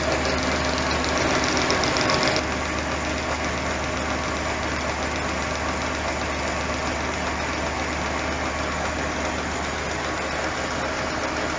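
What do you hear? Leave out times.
Grain-bag unloader (AGRAR-bag ex bag) running steadily as it draws grain out of a plastic silo bag: a constant machine drone with many steady tones.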